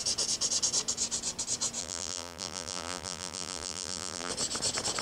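Felt-tip marker scratching on paper in quick back-and-forth colouring strokes, about eight a second, with a short break partway through before the strokes go on more faintly.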